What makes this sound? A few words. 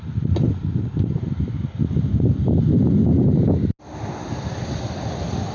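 wind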